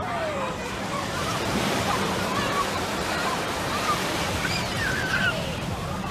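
Ocean surf washing over the shallows in a steady rush of water, with voices now and then in the background.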